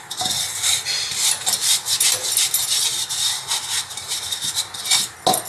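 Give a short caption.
Steel spoon scraping and tapping inside a steel tumbler as powdered sugar is emptied into a kadai of water, with metal clinks against the pan.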